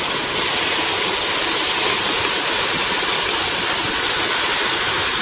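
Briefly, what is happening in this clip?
Potato fries deep-frying in a pot of hot oil: a steady, even sizzle.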